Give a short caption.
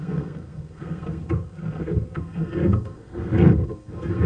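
Sewer inspection camera's push cable being fed by hand into the drain line.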